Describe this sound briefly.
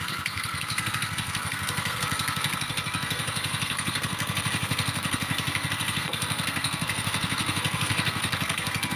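Kirov SR-21 motor all-terrain bike's Lifan single-cylinder engine running under load as it pulls away and rides off.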